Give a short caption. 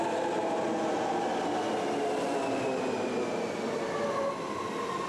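BART C2 rapid-transit train pulling into a station and braking. Its whine falls steadily in pitch as it slows.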